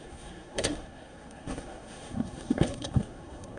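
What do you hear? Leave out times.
Scattered clinks and knocks of hands and tools working on an ATV's front wheel hub and disc brake.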